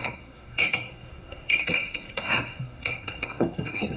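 Metal fork clinking against the inside of a glass jar while pepperoncini peppers are fished out: a series of sharp, irregular clinks, each with a short glassy ring.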